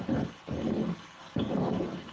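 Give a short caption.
Cardboard panels being handled and pressed together by hand.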